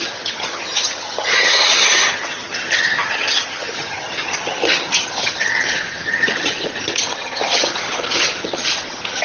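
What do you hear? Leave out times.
Close-up eating sounds: fingers squishing and kneading rice with chilli bharta on a steel plate, and wet mouth smacks and chewing, a steady run of small wet clicks.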